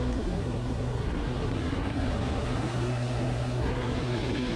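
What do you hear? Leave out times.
Outboard motor driving an aluminium Skylla boat at speed: a steady engine tone under loud wind noise on the microphone and rushing water.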